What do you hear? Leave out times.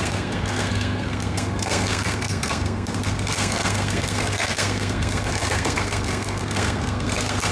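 A 3x3 Rubik's cube being turned quickly by hand, its plastic layers clicking and clacking in irregular runs, over a steady low hum.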